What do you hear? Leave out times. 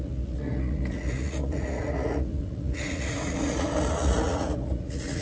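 Sharpie marker drawn across paper in a series of short tracing strokes of varying length, a faint scratchy rubbing.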